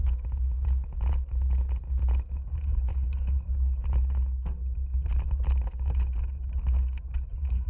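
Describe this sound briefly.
Mountain bike ridden fast along a dirt trail, heard through a handlebar-mounted camera: constant heavy wind rumble on the microphone, with frequent clicks and rattles as the bike jolts over roots and bumps.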